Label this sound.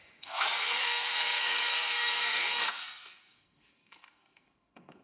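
power driver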